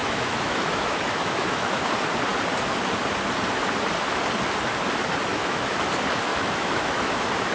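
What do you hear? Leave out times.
Creek water rushing over rocks in riffles and small cascades, a steady, unbroken rush.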